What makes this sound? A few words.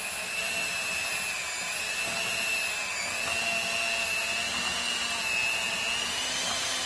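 hand mixer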